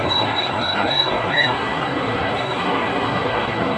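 A clamp meter's non-contact voltage detector beeping rapidly as it senses the electric field of a live AC wire; the beeps thin out and stop about a second in, with two single beeps after, over a steady hiss.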